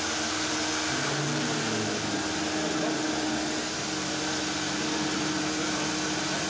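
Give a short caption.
A shop vacuum runs steadily, its hose nozzle held at the cutter to suck up UHMW polyethylene chips. Under it the Tormach PCNC 1100 milling machine's spindle runs an end mill through the plastic disc, its hum shifting in pitch as the cut goes on.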